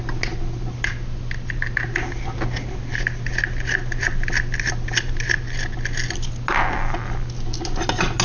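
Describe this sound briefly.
Precision screwdriver backing screws out of a smart lock's housing: faint metal-on-metal scraping and many light clicks and ticks as the tool works in the screw heads and the lock is handled.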